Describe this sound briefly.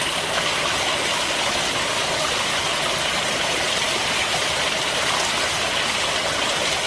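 Running water.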